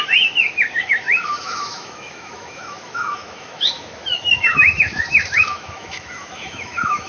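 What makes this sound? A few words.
bird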